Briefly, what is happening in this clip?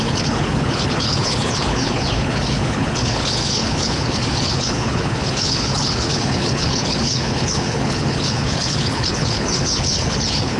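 Small birds chirping in quick, irregular bursts over a steady low outdoor rumble.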